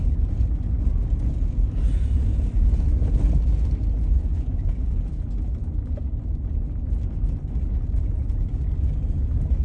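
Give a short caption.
Car driving slowly along a town street, heard from inside the cabin: a steady low rumble of engine and tyre noise.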